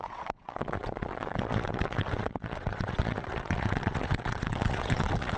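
Waterfall water splashing straight onto the camera and its microphone: a loud, crackling spatter of drops and splashes hitting it, cutting out briefly twice in the first few seconds.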